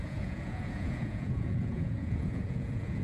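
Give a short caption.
Diesel engine of an L&T 1190 single-drum road roller running with a steady low rumble.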